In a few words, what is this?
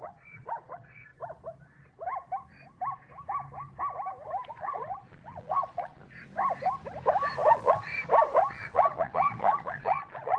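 zebra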